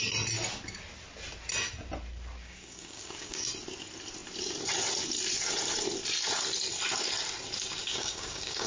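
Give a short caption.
Kefir flatbread dough frying in deep hot oil in a cast-iron pan.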